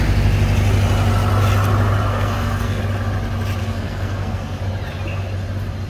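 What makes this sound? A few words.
engine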